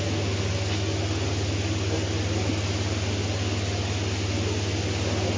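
A steady low hum with an even hiss over it, unchanging throughout.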